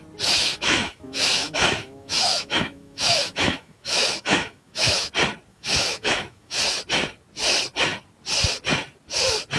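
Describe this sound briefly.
Bellows breath (Bhastrika pranayama): a woman breathing forcefully in and out through the nose with the mouth closed.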